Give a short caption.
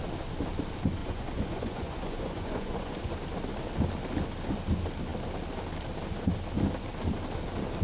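Steady rain beating on a car roof.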